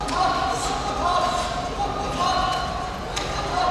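Live arena sound of a sumo bout in a large hall: the referee's short drawn-out calls over the room's steady hum, with a few dull thuds from the wrestlers' bodies.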